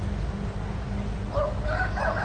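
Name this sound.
rooster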